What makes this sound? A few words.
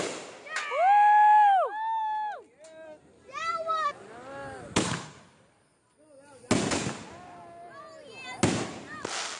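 fireworks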